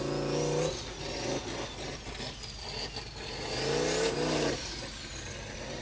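Off-road racing buggy's engine revving hard in bursts as it claws its way over a steep dirt hill, with loud surges at the start, a rising rev about four seconds in, and another surge at the end.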